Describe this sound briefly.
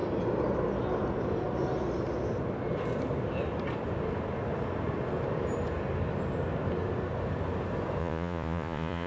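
SunRail commuter train's MP32PH-Q diesel locomotive and bi-level cars passing and pulling away.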